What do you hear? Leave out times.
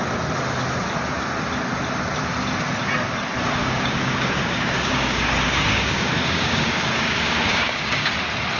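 Volvo L220H wheel loader's diesel engine working under a steady, loud mechanical din.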